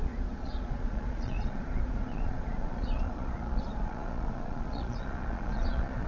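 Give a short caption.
Small birds chirping in quick, repeated short calls over a low steady rumble.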